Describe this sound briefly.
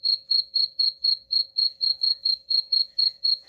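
Cricket chirping.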